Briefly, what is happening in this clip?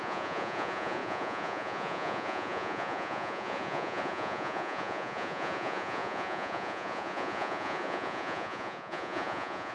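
New York City Subway 7 local train passing on an elevated steel structure, with a dense rumble and rattle of wheels on rail.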